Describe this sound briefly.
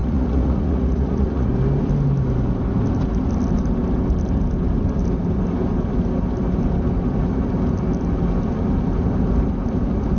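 Steady cabin noise of an Opel Blazer cruising at about 100 km/h: engine, tyre and wind drone with a steady low hum, heard from inside the car.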